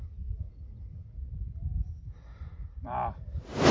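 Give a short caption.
Low wind rumble on the microphone, with a few short, muffled voice sounds.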